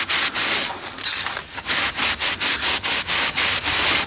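A scrubbing pad rubbed quickly back and forth over the painted metal radiator support panel of an engine bay wet with all-purpose cleaner: a faint, even run of scrubbing strokes, with one brief, louder hiss about one and a half seconds in.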